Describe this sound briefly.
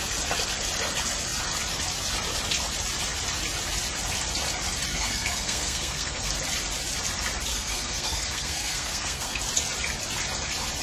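Steady rain falling: an even hiss, with scattered drops ticking close by.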